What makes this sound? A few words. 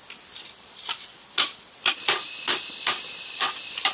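bamboo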